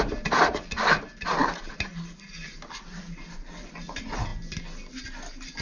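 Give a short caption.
Coleman propane lantern being twisted onto a propane cylinder, turned by hand in repeated short strokes that each make a dry scraping rub.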